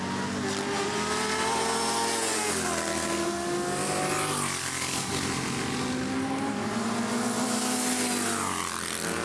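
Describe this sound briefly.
Several classic racing motorcycle engines running loud and overlapping, their pitch rising and falling as they accelerate, change gear and back off.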